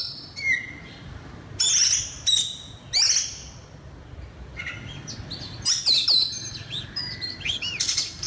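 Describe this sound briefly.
Oriental magpie-robin singing: a fast, varied run of short whistled and chirping notes.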